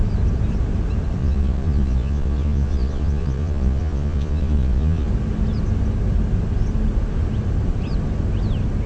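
Open-air ambience: many short, quickly falling chirps of small birds scattered throughout, over a low steady rumble with a faint hum.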